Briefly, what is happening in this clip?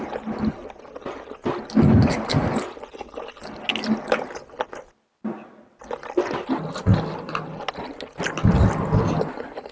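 Close-up wet chewing and lip-smacking of a mouthful of rice and chicken curry in gravy, in irregular squelchy bursts.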